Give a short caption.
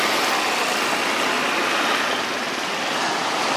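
Steady outdoor background roar, much like road traffic.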